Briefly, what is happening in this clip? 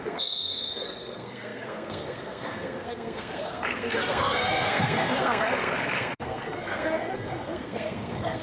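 A basketball bouncing on a hardwood gym floor, under constant overlapping voices of players and spectators, echoing in a large gymnasium.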